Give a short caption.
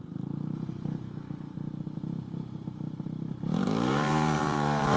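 Tuned drag-racing Vespa scooter engine run flat out.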